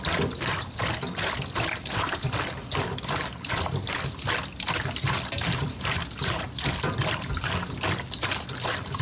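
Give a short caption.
Bare hands salt-rubbing slimy conger eel pieces in a stainless steel bowl: a fast, continuous wet squelching and slapping as the slime is worked off the skin.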